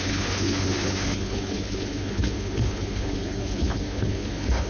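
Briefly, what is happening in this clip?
Diced vegetables and onion sizzling in a pan while a spoon stirs them, with scattered light knocks of the spoon against the pan.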